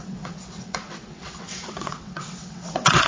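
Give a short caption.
Irregular small clicks and taps of a Philips DreamStation CPAP machine's plastic casing and parts being handled and screwed back together.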